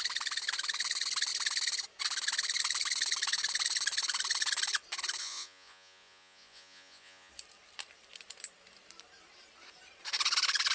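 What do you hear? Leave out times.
Small fine-toothed hand saw cutting teak, a rasping sound of quick back-and-forth strokes.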